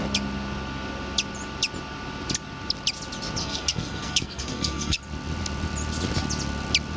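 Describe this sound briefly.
Hummingbird chip calls.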